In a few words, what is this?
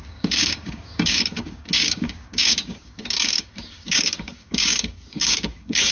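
ratchet wrench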